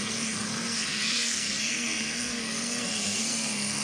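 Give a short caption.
Turbocharged diesel pulling tractor running flat out on a pull.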